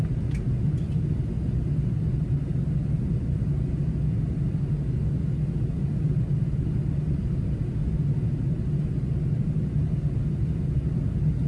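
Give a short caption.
Steady low drone inside the cabin of an Airbus A380-800 in its initial climb after takeoff, the Engine Alliance GP7200 engines at climb power together with airflow noise over the fuselage.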